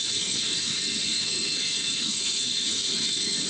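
Steady background hiss and low room noise, with no distinct events.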